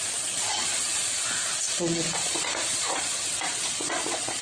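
Sliced shallots and curry leaves sizzling in coconut oil in a nonstick pan, stirred with a wooden spatula that knocks against the pan several times. The sizzle drops away near the end.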